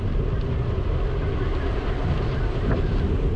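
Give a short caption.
Wind rushing over the microphone of a GoPro on a moving bicycle: a loud, steady roar of noise, with a couple of faint clicks from the bike.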